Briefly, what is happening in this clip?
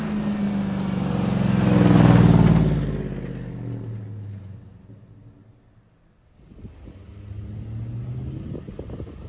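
V8 pickup truck exhaust running through a Flowmaster Super 10 chambered muffler with the catalytic converters removed.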